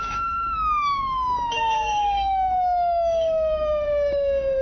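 Police siren wailing: a single wail that holds high briefly, slides slowly down in pitch for about four seconds, then starts rising again near the end.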